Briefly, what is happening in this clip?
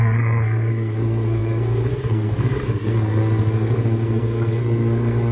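Off-road motorcycle engine running under way on a dirt trail, with tyre and wind noise; the engine note eases off a few times as the throttle is rolled back and comes on again.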